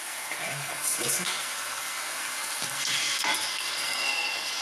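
Olive oil with anchovies, garlic and olives frying in a pan, a steady sizzle. About three seconds in there is a sharp knock as tinned tomato pulp is tipped into the pan, and the sizzle grows a little louder.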